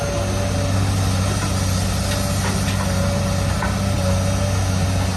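A steady, low engine hum like an idling motor, with a few faint clicks about halfway through.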